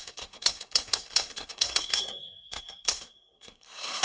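Typewriter keys striking rapidly for about two seconds, then the typewriter's bell rings once, followed by a few more key strikes near the end.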